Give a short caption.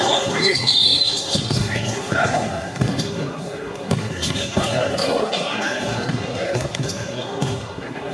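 A basketball bouncing repeatedly on a hardwood gym floor, mixed with indistinct voices of players and onlookers calling out.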